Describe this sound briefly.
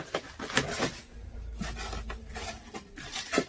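Plastic wrap crinkling and tearing as scissors cut it off a block of polystyrene packing foam, with a burst of dense crinkling early in and many sharp scratches and clicks after.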